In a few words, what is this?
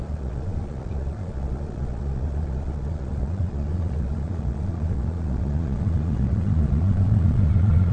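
freight train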